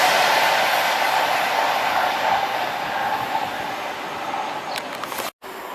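Class 390 Pendolino electric train passing on the main line, the rush of its wheels on the rails fading steadily as it goes away. About five and a half seconds in the sound breaks off at an edit, and a fainter steady hum follows.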